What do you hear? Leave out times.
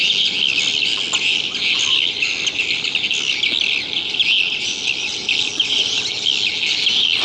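Electric arc welding on steel reinforcing bars.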